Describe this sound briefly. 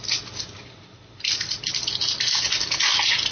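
Foil wrapper of a trading-card pack crinkling and tearing as it is opened by hand. A few faint clicks come first.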